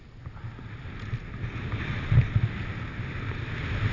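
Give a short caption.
Snowboard sliding through powder snow.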